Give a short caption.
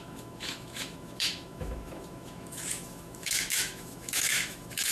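Hand-held pepper grinder being twisted over a bowl.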